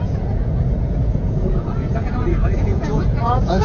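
Excited voices over a steady low rumble, with a loud, high-pitched shout near the end.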